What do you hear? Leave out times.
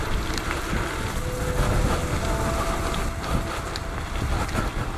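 Mountain bike rolling over a gravel and dirt track: tyres crunching on the stones, the bike rattling over bumps, and wind on the microphone.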